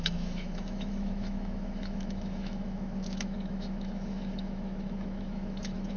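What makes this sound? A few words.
car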